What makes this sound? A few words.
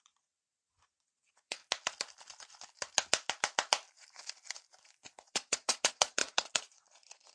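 candy wrapper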